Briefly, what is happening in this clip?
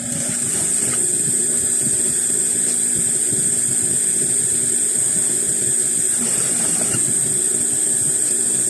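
Industrial sewing machine running steadily as it stitches fabric, with a high hiss over the motor.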